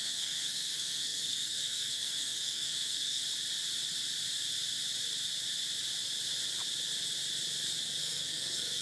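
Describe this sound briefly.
Steady outdoor insect chorus: a constant high-pitched buzz that holds unchanged throughout.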